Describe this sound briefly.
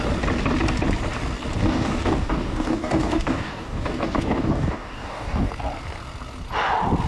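Mountain bike riding down a trail: wind buffeting the microphone over tyre rumble, with frequent knocks and rattles from the bike over bumps.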